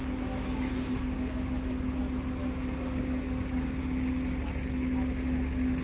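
A large mobile crane's diesel engine running steadily under load while it holds a steel bridge girder span aloft, a constant low rumble with a steady droning hum over it.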